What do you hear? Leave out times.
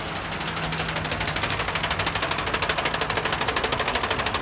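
DTF film printer with powder shaker running.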